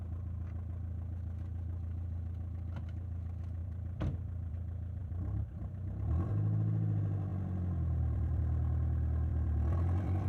Sound effects > Vehicles
A mostly new Volvo car with a loud exhaust starting, pulling out, idling far away, and then pulling into a reverberant garage and shutting off. All i know is that the engine was severely overheated and has ran away before, so it will be getting swapped. Recorded from my mobile phone, with the Dolby On app.
automobile, car, drive, driving, engine, idle, ignition, motor, rev, revving, shutoff, start